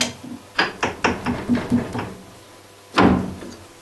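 Chuck key turning a jaw screw in a four-jaw lathe chuck: a quick run of small metal clicks and knocks, then one loud knock about three seconds in.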